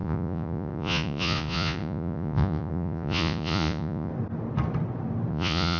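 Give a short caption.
Cordless power driver running in short trigger bursts, mostly in quick runs of two to four.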